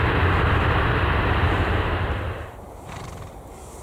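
Jet engines of a Ryanair Boeing 737 roaring as it rolls out after landing. The sound cuts off abruptly a little over halfway through, leaving a much quieter background.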